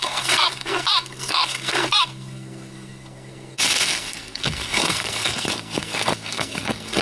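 Metal detector beeping repeatedly, about two short rising-and-falling tones a second, as its coil is swung back and forth over a buried target. After a short lull, a hand digging shovel chops and crunches into root-bound forest soil in a quick series of sharp strikes.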